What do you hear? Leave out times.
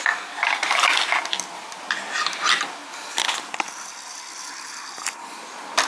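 Clear plastic blister packaging on a card backing crinkling and crackling as it is pried and pulled open by hand, in irregular bursts with a couple of short pauses.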